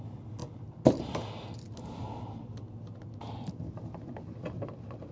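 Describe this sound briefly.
Small metal clicks and scrapes of a slotted screwdriver prying at the wire-release slots of a wall outlet's push-in connectors, where the wires are stuck fast.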